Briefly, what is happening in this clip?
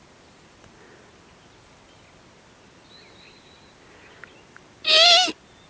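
Sika deer mew calls.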